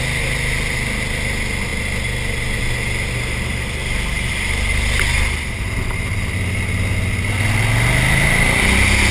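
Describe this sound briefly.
Motorcycle engine running at road speed, heard from a camera mounted on the bike, mixed with wind noise and a steady high whine.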